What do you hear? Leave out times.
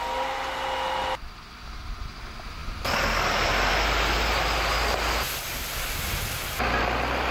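Diesel engines of heavy construction machinery, concrete mixer trucks and a road grader, running in a string of short cuts.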